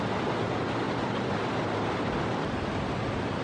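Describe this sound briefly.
Steady rushing outdoor background noise.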